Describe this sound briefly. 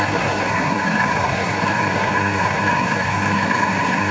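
Small benchtop metal lathe: a few clatters as the chuck is handled.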